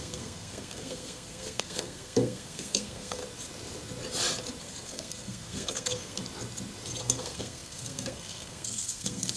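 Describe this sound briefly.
A few faint handling knocks.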